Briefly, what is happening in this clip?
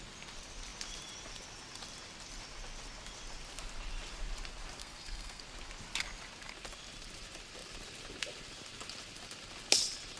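Rainforest ambience.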